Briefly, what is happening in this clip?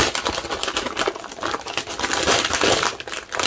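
Clear plastic wrapping crinkling and rustling as a roll of foam adhesive tape is unwrapped by hand, in irregular handling bursts that come and go.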